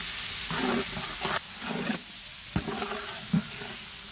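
Sliced onions and bell peppers sizzling in a large aluminium pot as they are stirred with a long metal ladle that scrapes through the vegetables. There is one sharp knock a little past halfway.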